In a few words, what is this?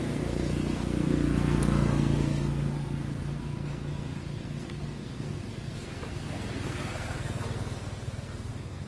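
vehicle engine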